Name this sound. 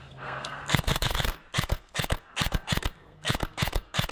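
airsoft gun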